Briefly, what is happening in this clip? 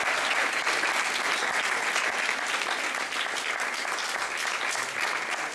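Audience applauding.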